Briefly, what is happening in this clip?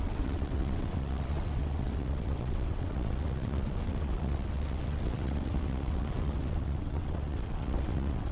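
Road and wind noise of a car driving on a rain-wet expressway: a steady low rumble with a hiss of tyres on the wet surface.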